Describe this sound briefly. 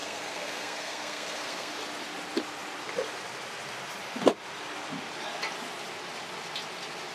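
Lobster carcasses, vegetables and white wine sizzling hard in a large stockpot as the wine reduces.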